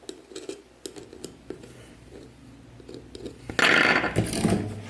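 Soldering iron on the solder-pasted terminal of an 18650 lithium cell, with scattered faint crackling clicks. About four seconds in comes a louder, short rushing noise that fades within about a second.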